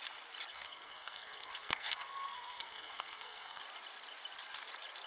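Small metal parts of a disassembled clock movement being handled on a bench: two sharp clicks, one just after the start and one about one and a half seconds in, with a few fainter ticks later over a light hiss, as brass gears and plates are picked up and set down.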